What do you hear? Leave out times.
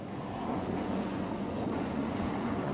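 Outboard-powered center-console boats running at speed past the camera one after another, two of them on quad Mercury Racing 450R supercharged V8 outboards: a steady engine drone that swells and fades with each pass, over the rush of wind and water.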